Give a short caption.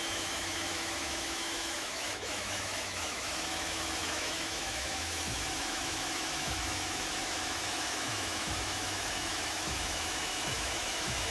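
Cordless drill running steadily with a constant motor whine as it bores into a panel.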